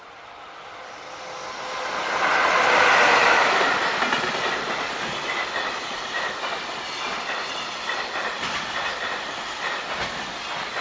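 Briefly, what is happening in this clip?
JR Freight container train passing over a level crossing.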